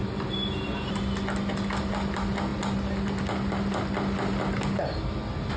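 Metal spoons clinking and tapping repeatedly against a steel bowl and the cups as topping is spooned out, several sharp clicks a second, over a steady machine hum that cuts off about four and a half seconds in.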